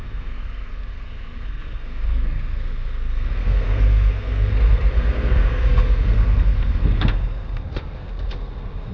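Car driving on a wet road, heard from a camera mounted on the outside of the car: a steady low wind rumble on the microphone, with the engine and tyre hiss rising for a few seconds about midway as the car speeds up. A few sharp ticks near the end.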